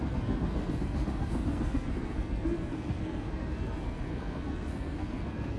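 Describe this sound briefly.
CSX Tropicana juice train's insulated boxcars rolling past at close range: a steady, unbroken noise of steel wheels running on the rails.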